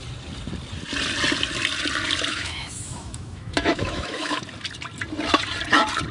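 Water poured from a plastic jug into a large aluminium cooking pot of khichuri, a gushing splash for about two seconds. Then a ladle stirs the liquid and knocks against the metal pot a few times.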